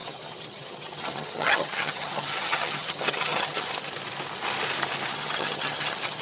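Light knocks and rustling from split firewood being handled and set into a small box wood stove, with faint scattered clicks and one clearer knock a little under two seconds in.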